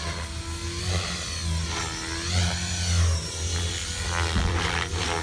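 Radio-controlled helicopter flying aerobatics, its rotor and motor whine rising and falling in pitch as it swoops and flips. A stronger sweep comes about four and a half seconds in.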